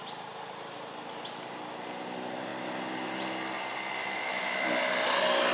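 A motor vehicle's engine passing along the road, growing steadily louder over the last few seconds.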